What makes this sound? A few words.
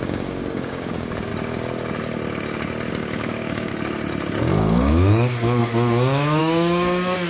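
brush cutter engine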